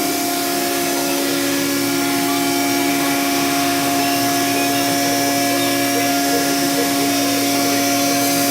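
3-axis CNC router spindle running as its bit cuts a thermoformed plastic louver part: a steady hum with a hiss over it.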